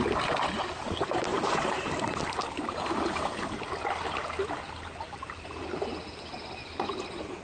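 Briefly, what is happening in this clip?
Kayak paddle strokes dipping and splashing in lake water, with water sloshing along the hull.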